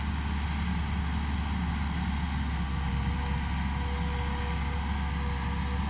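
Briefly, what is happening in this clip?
Hitachi EX120 hydraulic excavator's diesel engine running steadily as the machine works, with a few sharp knocks.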